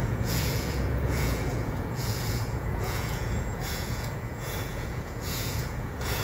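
A man breathing hard through the nose, one huff of breath about every three-quarters of a second, over a steady low rumble.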